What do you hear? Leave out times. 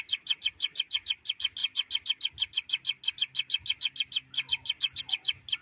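Kingfisher nestlings calling for food.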